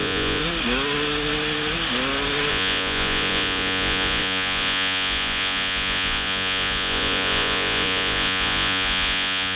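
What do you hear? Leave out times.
Yamaha YZ250 two-stroke dirt bike engine running at low speed.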